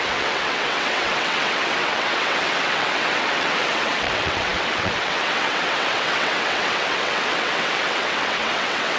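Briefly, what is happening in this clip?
Steady rushing noise of river whitewater mixed with wind on the microphone of a camera dangling on a line above the river.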